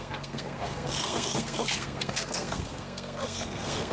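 Boat engine running steadily, a low even hum, with scattered clicks and hissy noise over it.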